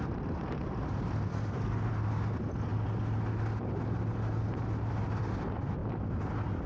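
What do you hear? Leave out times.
Car driving along a road: a steady low engine hum under tyre and road noise, the noise swelling and easing a few times.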